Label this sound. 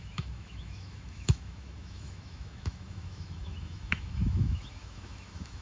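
volleyball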